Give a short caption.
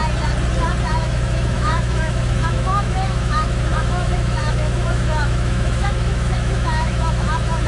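A tour boat's engine running at a steady cruise, a loud low drone under talk.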